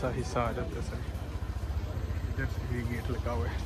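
Street voices over a steady low engine rumble from a motor vehicle, most likely a nearby motor scooter. The voices are clearest in the first second.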